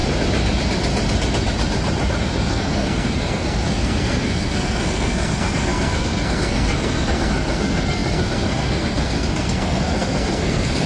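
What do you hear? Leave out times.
Freight train cars rolling past close by as two freight trains meet: a steady loud rumble of steel wheels on rail.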